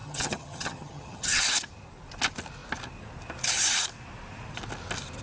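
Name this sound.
knife cutting paper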